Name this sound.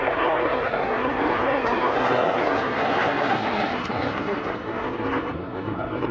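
jet aircraft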